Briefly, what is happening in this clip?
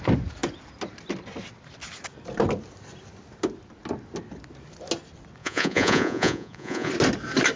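Tools and gear being handled in a work van: a door opening, with repeated metal clanks, knocks and rattles as equipment is moved about.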